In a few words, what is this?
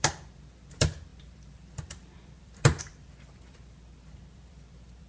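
clicks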